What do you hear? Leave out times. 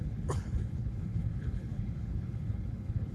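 Cabin noise in a Boeing 737-900ER on final approach: a steady low rumble from its CFM56 turbofan engines and the airflow.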